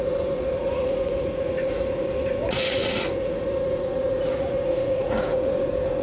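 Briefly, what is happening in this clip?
Welding arc from the torch of an ANDELI MIG-250ME gasless MIG welder, struck in two short crackling bursts.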